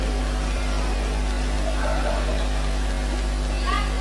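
Steady low electrical hum of a microphone and sound system between phrases of speech. A few faint short pitched calls rise and fall in the background, about two seconds in and again near the end.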